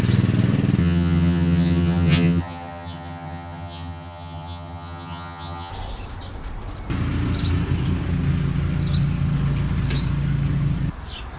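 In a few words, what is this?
engine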